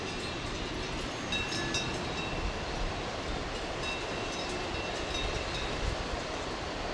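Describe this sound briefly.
A steady, even rushing noise with no rhythm.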